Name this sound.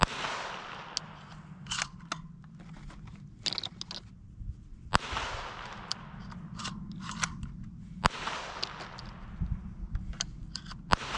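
shotgun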